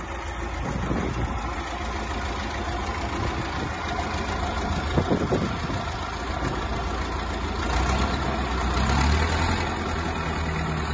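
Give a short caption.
Old wheel loader's engine running steadily at low revs as the loader pushes a wheeled cart.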